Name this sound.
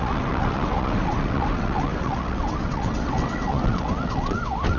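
siren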